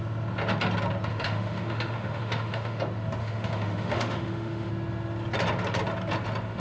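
Caterpillar 315C excavator's diesel engine running steadily while its bucket digs into a pile of dirt and gravel, stones scraping and clattering in several short rattling clusters. A brief higher steady whine comes just past the middle.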